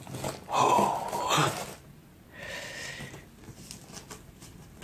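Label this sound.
breath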